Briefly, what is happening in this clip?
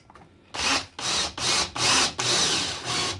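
Cordless drill driving a 3D-printed screw anchor with a washer into XPS foam. A series of short, loud bursts comes first.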